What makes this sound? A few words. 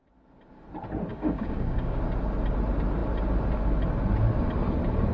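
car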